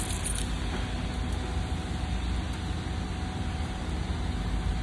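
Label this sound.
background rumble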